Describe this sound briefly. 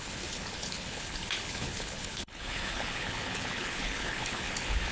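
Breaded potato croquettes deep-frying in a pot of hot oil: a steady crackling sizzle with scattered small pops.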